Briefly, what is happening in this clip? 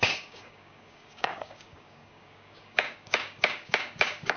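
Knife chopping a tomato on a cutting board: sharp taps of the blade hitting the board, in quick runs of several strokes with short pauses between. A faint steady low hum sits underneath.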